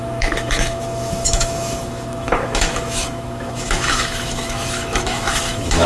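A spoon stirring thick puréed butternut squash soup in a stainless steel saucepan, with scattered clinks and scrapes of the spoon against the pot.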